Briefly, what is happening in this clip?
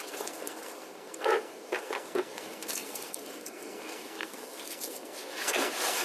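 Stiff detailing brush scrubbing a wet, soapy plastic wheel arch liner.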